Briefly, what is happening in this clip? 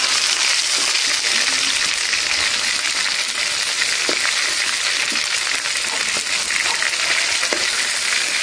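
Garfish pieces frying in hot oil in a wok: a steady sizzle with a few faint pops.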